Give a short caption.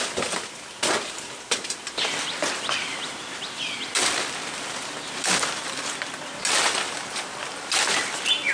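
Branches and dry undergrowth crackling and twigs snapping in irregular sharp cracks as someone pushes and climbs through dense brush.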